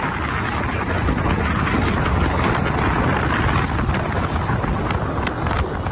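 Wind rumbling and buffeting on the microphone of a boat under way, over the rush and splash of water along the hull, with spray kicking up about three seconds in.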